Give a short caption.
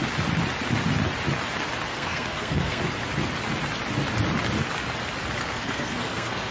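Steady rain falling.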